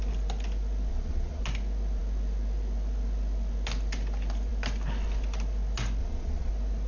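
Keystrokes on a computer keyboard, typed in short irregular spurts: a click about two seconds in, a cluster of keys around four to five seconds in, and a sharper one about six seconds in, over a steady low hum.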